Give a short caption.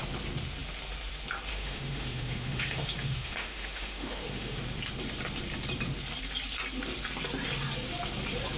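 Fish pieces sizzling steadily as they shallow-fry in hot mustard oil in a kadhai. A metal spatula scrapes and clicks against the pan now and then as the pieces are turned.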